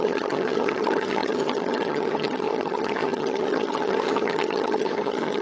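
Pot of chickpea stew bubbling on a gas burner: a steady simmer with many small pops.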